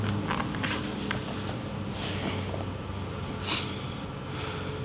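Grapplers breathing hard, with short nasal snorts and exhales, while bodies in rash guards shift against each other, over a low steady hum.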